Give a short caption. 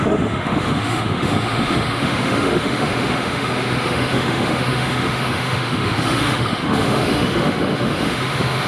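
Komatsu D85E-SS crawler bulldozer's diesel engine running steadily as the dozer climbs the ramps onto a lowbed trailer, with a steady whine above the engine note.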